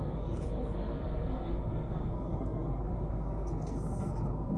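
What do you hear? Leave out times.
Diesel lorry engine and road noise heard from inside the cab while driving: a steady low drone.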